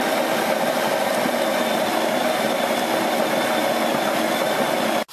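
Motor-driven grain mill cracking malted barley for a beer mash: a steady motor whine over the grinding rattle of grain, cutting off suddenly about five seconds in.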